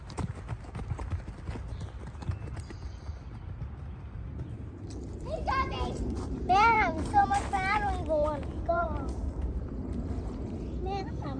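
Children's high-pitched squeals and shouts at play, loudest from about the middle on. Before that there are a few scattered knocks over a low outdoor rumble.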